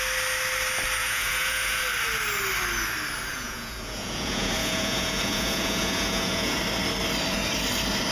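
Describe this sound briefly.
High-speed rotary tool spindle of a CNC mill whining as it cuts copper-clad FR4 circuit board.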